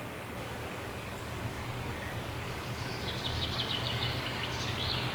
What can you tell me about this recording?
Soundscapes > Nature
Kraków, Las Wolski, Rezerwat Panieńskie Skały
The sound of the birds in the forest and airplanes in the sky. Some human noises in the background, even cars on the road.